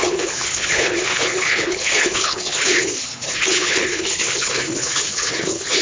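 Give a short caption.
Hand milking a cow into a steel pail.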